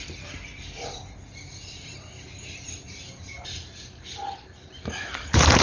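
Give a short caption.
Handling noise from clothes and the phone being moved over a bed.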